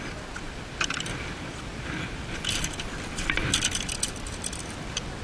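Small hard clicks and rattling from handled fishing gear: a few faint clicks about half a second in, then a sharp click a little past halfway, the loudest sound, followed at once by a quick run of light clicks.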